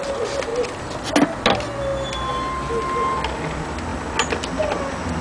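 Sharp clicks and knocks from hands handling the wooden case of an antique gramophone: two close together about a second in, and one more near the end.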